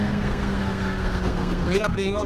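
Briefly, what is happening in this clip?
Kawasaki Z H2's supercharged inline-four accelerating hard through the gears.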